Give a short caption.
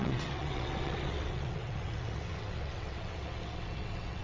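Diesel engine of a 2004 Sterling quad-axle dump truck running while the hydraulic hoist raises the dump body.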